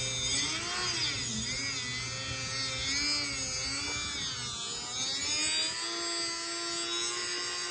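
A small rotary tool with an abrasive cutoff wheel, cutting through the starter shaft at the back of a Continental C85 aircraft engine. The motor's whine wavers up and down in pitch as the wheel grinds into the steel, then holds steadier near the end.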